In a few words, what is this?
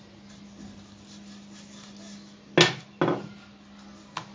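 rolling pin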